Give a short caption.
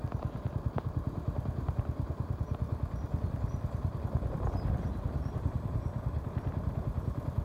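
Motorcycle engine running steadily while riding, a low, even pulsing.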